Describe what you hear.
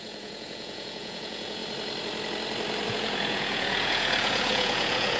Sound effects > Vehicles
Toyota land cruiser drive past
drive-past, 4x4, land-cruiser